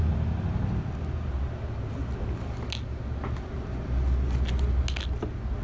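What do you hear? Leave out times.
Close-up handling sounds of hand-sewing a plastic snapback strap onto a mesh cap: the mesh and strap rustling and thread being drawn through.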